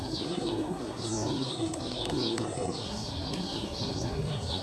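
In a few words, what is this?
birds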